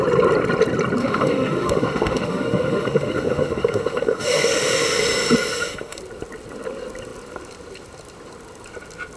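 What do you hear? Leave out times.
Scuba breathing heard underwater.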